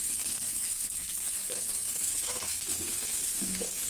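Parboiled baby potatoes sizzling in hot oil in a metal kadai, a steady high hiss with scattered crackles.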